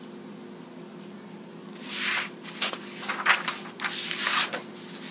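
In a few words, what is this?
paper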